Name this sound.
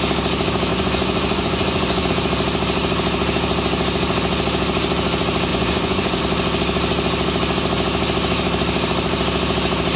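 air compressor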